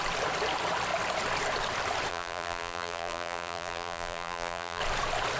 Soundscapes > Nature
Bachlauf Sound
Ein Bachlauf in Mecklemburgvorpommern Deutschland. Aufgenommen mit Tascam. A stream in Mecklenburg-Western Pomerania, Germany. Recorded with Tascam.